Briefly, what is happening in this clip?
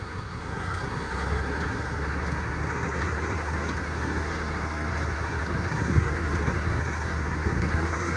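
Diesel engine driving the pump of a newly bored tubewell.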